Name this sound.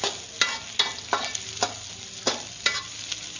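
stir-frying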